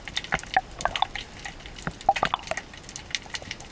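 Underwater sound through a submerged camera: a steady crackle of small clicks, with about five louder watery pops, bunched around one second and two seconds in.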